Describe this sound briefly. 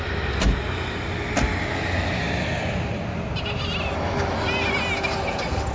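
An old Paykan sedan's engine running at idle.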